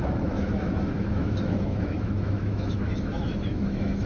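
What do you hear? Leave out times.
A train running slowly along the track, heard through its open window: a steady low hum over an even rumble, with a few faint ticks.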